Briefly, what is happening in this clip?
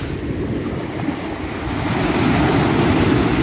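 Small sea waves breaking and washing up a sandy beach.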